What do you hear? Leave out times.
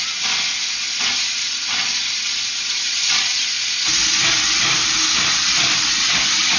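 Steam locomotive hissing loudly, steam escaping around its cylinders and drivers, with a rapid uneven pulsing under the hiss.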